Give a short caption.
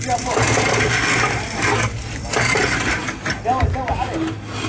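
A steel trowel and a long metal straightedge scraping over wet cement render on a wall: rough, irregular scraping with scattered knocks and clicks, and workers talking in the background.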